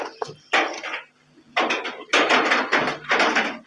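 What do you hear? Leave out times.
Two people eating with their hands close to the microphone: wet chewing and lip smacking with sharp mouth clicks.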